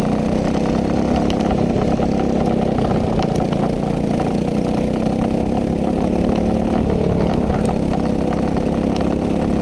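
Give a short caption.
Racing kart engine heard close up.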